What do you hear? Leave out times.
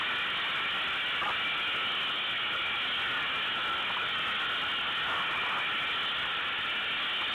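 ATV engine running steadily while the quad is ridden, heard from the machine itself as a loud, even drone.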